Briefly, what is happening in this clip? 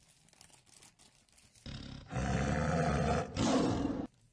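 Tiger roaring.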